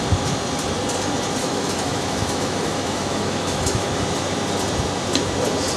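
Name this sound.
ambient hum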